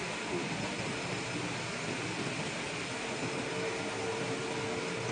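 Steady mechanical running noise with a hiss. A steady mid-pitched whine comes in about two and a half seconds in and holds.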